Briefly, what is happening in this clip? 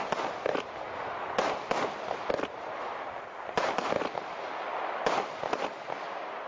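Absolute Fireworks 908 Triumph firework cake firing shot after shot: a rapid, irregular string of sharp bangs over a constant hiss.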